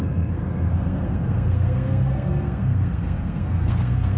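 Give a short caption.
Inside a moving Mercedes-Benz Citaro O530 single-deck bus: the engine's steady low drone under tyre and road hiss and small interior rattles.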